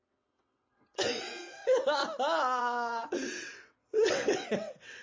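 A man's non-word vocal reaction, starting about half a second in: laughing, with a long drawn-out held vocal sound in the middle and short cough-like bursts near the end.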